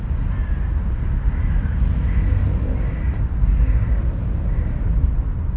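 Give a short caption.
Outdoor city-park ambience: a steady low rumble with faint, high, short bird chirps now and then.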